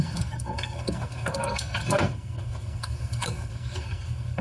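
Irregular light metallic clicks and taps as a hose-clamp tool is worked against a spring hose clamp on the water pump's coolant hose, trying to get a grip on it. A steady low hum runs underneath.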